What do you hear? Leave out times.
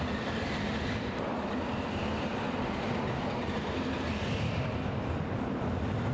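Steady rumble of a car driving: engine and road noise, with no marked changes in pace.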